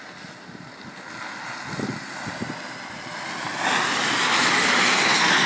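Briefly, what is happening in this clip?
Small hatchback car driving and sliding sideways on a snowy road, its engine revving under a hiss of tyres spinning through snow.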